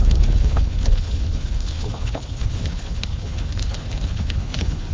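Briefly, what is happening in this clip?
Rain and hail hitting a moving car's windshield and roof, heard from inside the cabin: irregular sharp taps over the steady low rumble of the car on the wet road.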